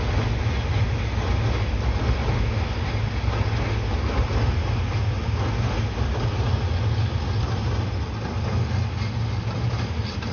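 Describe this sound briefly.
Freight train of covered wagons rolling by on a steel girder bridge.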